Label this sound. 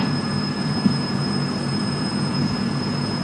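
hum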